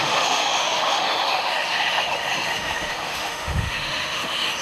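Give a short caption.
Small handheld gas torch burning with a steady hiss as it heats the polyethylene kayak hull to fuse in plastic filler.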